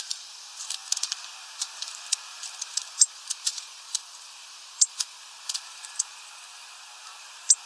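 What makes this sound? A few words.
hawfinch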